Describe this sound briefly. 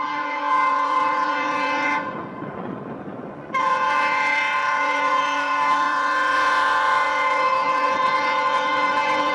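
EMD WDP-4 diesel locomotive's horn sounding long, continuous blasts, a steady chord of several tones, as the express approaches on a through run.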